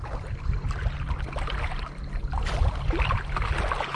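Wind buffeting the microphone with a steady low rumble, over small waves splashing and lapping against a rocky lakeshore. It begins abruptly.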